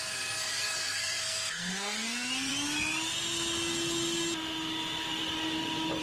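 Canister wet/dry shop vacuum running with a steady motor whine. About one and a half seconds in, the sound breaks off and the motor spins up again, its whine rising in pitch and then holding steady.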